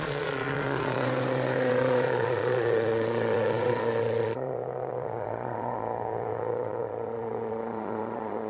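Off-road 4x4's engine held at high revs under load as it climbs a steep, loose forest slope, its note steady. About halfway through the sound turns duller and slightly lower.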